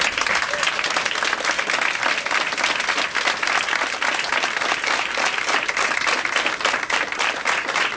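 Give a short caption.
Audience applauding: many hands clapping at once, breaking out suddenly and keeping up as dense, even clapping.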